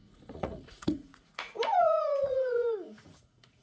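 A long, falling, whine-like vocal call lasting about a second and a half, preceded by a few sharp clicks, the loudest of them about a second in.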